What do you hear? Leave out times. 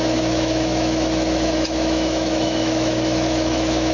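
Flood-soaked sewing machine clutch motor running steadily, with a loud hum and a rough, gritty noise over it. It is the noisy one of the motors, and the mechanic takes the noise for a bearing that needs replacing.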